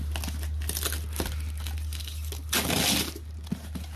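Rummaging through bags and boxes of stored belongings: scattered small knocks and rustles, with a loud crinkling rustle about three seconds in. A steady low hum runs underneath.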